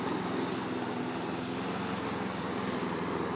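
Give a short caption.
Lawn mower running steadily under load as it is pushed through grass.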